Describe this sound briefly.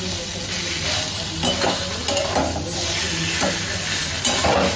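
Flat steel spatula stirring and scraping a thick taro-leaf paste around a stainless steel kadai, metal scraping on metal with frequent clicks and short squeaky scrapes over a steady frying sizzle. The paste is being sautéed in the last stage of cooking.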